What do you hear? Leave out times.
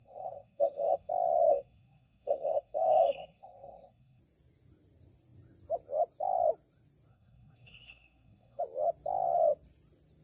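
Spotted doves cooing.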